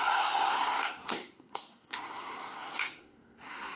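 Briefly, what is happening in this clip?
Plastic and metal clicks and snaps as a Super 8 film cartridge is fitted into a Bell & Howell 8429 Autoload Super 8 camera and the camera is closed.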